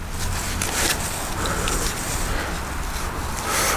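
Wind buffeting the microphone, an uneven low rumble with hiss, and a couple of brief rustles about a second in.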